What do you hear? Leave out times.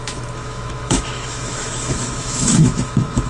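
Large cardboard shipping box being opened by hand: a small tool scraping and cutting along the packing tape, giving a few scattered sharp clicks and scrapes.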